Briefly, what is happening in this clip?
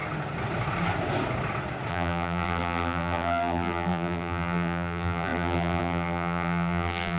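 Automated side-loader garbage truck working a curbside pickup: its diesel engine revs up and down again and again as the hydraulic arm cycles.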